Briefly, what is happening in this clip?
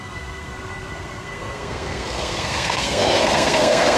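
Yellow NS double-deck electric passenger train passing over a level crossing.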